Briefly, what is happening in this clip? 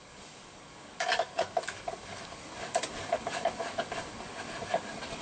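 Small clicks and knocks of a screwdriver and screws being handled at a transistor radio's wooden cabinet, scattered through.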